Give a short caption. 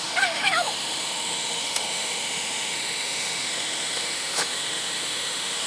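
A diesel engine idling steadily, an unchanging hum.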